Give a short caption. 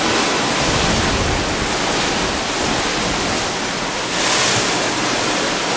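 Sea water rushing and breaking alongside a moving cruise ship, with wind buffeting the microphone.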